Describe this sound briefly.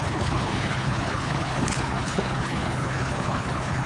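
Steady rumble of motorway traffic with a constant low hum underneath.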